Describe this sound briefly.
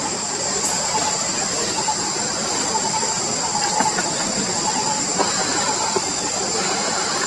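Steady, high-pitched chorus of insects, crickets or cicadas.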